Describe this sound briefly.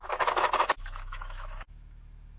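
Close-miked crisp crunching and scraping of crispy fried chicken, in short spliced bursts.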